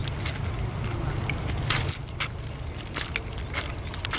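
Hands picking through a cast net on wet, shell-strewn mud: irregular crackling and rustling clicks of the mesh and mud, busier in the second half, over a steady low hum.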